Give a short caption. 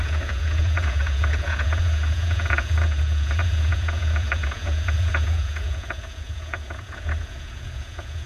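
1987 Suzuki SJ413's 1.3-litre four-cylinder engine pulling the truck slowly along a muddy, rutted trail.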